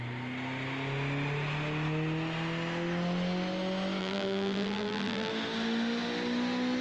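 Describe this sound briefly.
Honda S2000's four-cylinder engine on a rolling-road dyno, pulled at full throttle through an M2 Motorsport cat-back exhaust with its baffles out.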